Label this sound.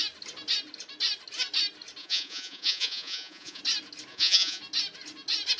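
zebra finch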